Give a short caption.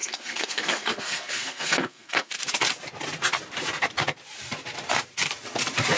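A large parcel being unpacked by hand.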